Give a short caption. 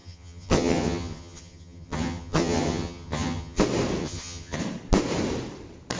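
Aerial fireworks going off.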